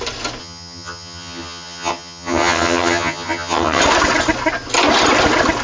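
A push mower's small engine pulled over on its recoil starter, beginning about two seconds in: several pulls, each about a second of fast cranking, and the engine does not catch. It is failing to start, which the owner puts down to a bad primer bulb.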